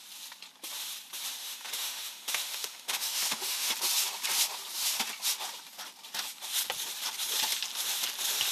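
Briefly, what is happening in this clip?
A broom on a long bamboo pole brushing and scraping along the underside of a dry grass-thatched roof and its bamboo rafters, making a dense crackling rustle of dry straw.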